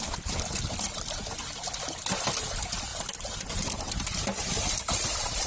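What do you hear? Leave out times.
A netful of pangas catfish thrashing at the surface, with continuous churning and splashing water and many sharp slaps as fish break the surface.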